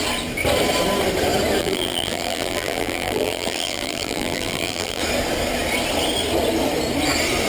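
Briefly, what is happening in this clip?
Radio-controlled off-road race cars running on a clay track: high-pitched motor whines that rise and fall as they pass, over tyre noise, with several short knocks.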